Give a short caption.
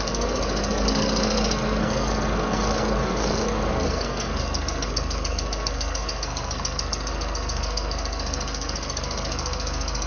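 Toyota Hiace's engine idling while the relays of an 8-channel LED flasher module click rapidly as they switch the grille lights in a chase pattern; the relay clicking is noisy.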